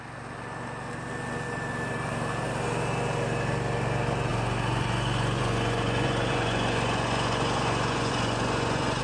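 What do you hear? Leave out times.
Stiga Park front-deck ride-on mower's engine running steadily.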